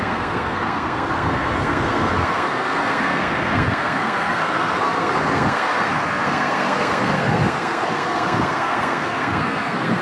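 Steady outdoor background hiss with low rumbles coming and going now and then; no bird calls.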